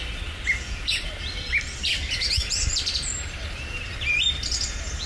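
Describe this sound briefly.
Wild birds singing and calling in a dense chorus of many short, quick chirps and trills.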